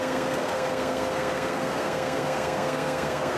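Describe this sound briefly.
Tractor engine running steadily with a side-mount blueberry harvester working through the bushes, a continuous mechanical drone.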